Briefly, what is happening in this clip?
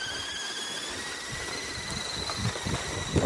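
Electric motor and gear whine of a remote-control truck pulling a loaded sled over snow, rising slowly in pitch as it speeds up. A few short low thuds stand out.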